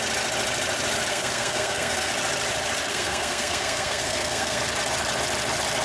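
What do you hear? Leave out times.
Multi-needle machine embroidery machine running steadily, its needles stitching at a fast even rhythm while it sews a satin-stitch border motif.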